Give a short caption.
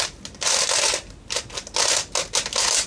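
A 3x3 speedcube being turned rapidly by hand in a timed speedsolve: plastic layers clacking in fast bursts broken by short pauses.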